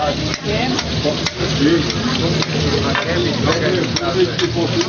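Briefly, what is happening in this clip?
Metal tongs clicking and scraping against steel griddle trays as food fries with a sizzle on a flat-top griddle.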